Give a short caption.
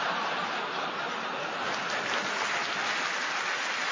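Studio audience applauding, loud and steady.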